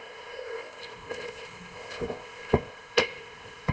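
A wooden spoon stirring penne in a thick tomato-and-cream sauce in a stainless steel pot, a soft wet squelching. Three sharp knocks of the spoon against the pot come in the last second and a half.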